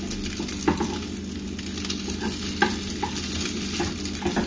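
Egg-and-nopal patties sizzling steadily as they fry in oil in a nonstick pan. A plastic spatula scrapes and taps against the pan a few times.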